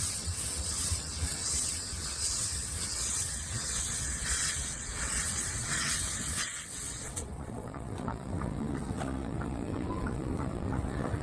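Harz narrow-gauge steam locomotive 99 7243-1, a metre-gauge 2-10-2 tank engine, moving slowly with its cylinder drain cocks open: a loud, pulsing hiss of escaping steam that eases a little about two-thirds of the way through.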